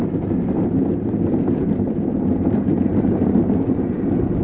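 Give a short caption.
Steady rolling rumble of an unpowered downhill kart's wheels on the paved track, heard from a camera mounted on the kart, with wind on the microphone.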